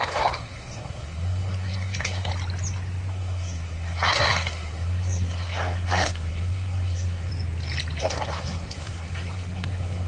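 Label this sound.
water splashing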